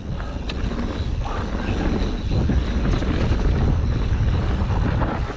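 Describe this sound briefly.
Yeti mountain bike riding down rocky singletrack: tyres crunching over dirt and loose rock, with frequent knocks and rattles as the bike hits rocks. A steady low rumble of wind runs over the camera microphone.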